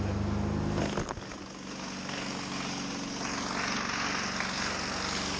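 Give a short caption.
A heavy machine's engine running steadily.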